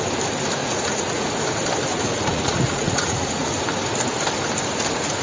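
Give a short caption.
Steady rushing noise of heavy rain and fast-flowing floodwater, with a few faint scattered ticks.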